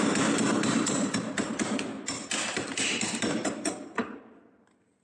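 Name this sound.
frost scraping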